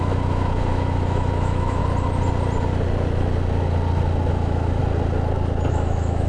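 Honda Scoopy CVT scooter on the move, its small engine humming steadily under wind and road noise.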